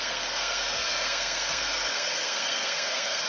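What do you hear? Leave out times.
Handheld hair dryer blowing steadily on a weave as it is brushed straight.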